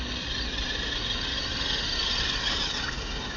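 Small RC scale crawler trucks' electric motors and gearboxes whining steadily as they drive.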